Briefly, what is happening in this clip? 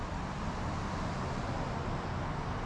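Road traffic on a town street: cars and trucks passing, their engine and tyre noise swelling and fading several times.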